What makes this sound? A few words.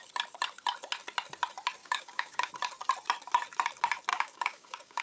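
stirring stick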